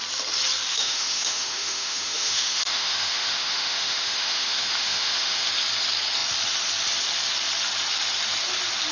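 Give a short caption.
Sliced onions and tomatoes sizzling in hot oil in a pan, with a steady frying hiss. A metal utensil stirs them, scraping and giving a few sharp taps against the pan.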